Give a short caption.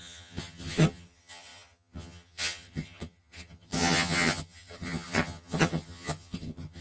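Thin plastic poly bags crinkling and rustling as packaged items are handled and unwrapped, mixed with irregular knocks and scrapes of cardboard boxes being moved and opened.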